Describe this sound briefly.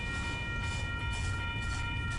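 Double-stack intermodal well cars rolling past.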